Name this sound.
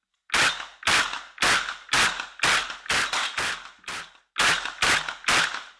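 gunshots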